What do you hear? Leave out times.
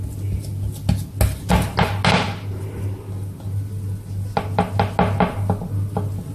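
A plastic spatula and hands tapping and knocking against a serving tray while soft halua is pressed into a square block.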